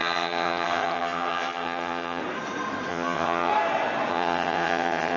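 Players calling and shouting to each other in an echoing sports hall during futsal play, with faint knocks of the ball on the hard court.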